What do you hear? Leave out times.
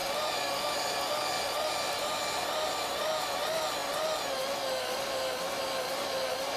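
Power drill spinning a ball hone inside the oiled cylinder bore of a Yamaha G29 golf cart engine.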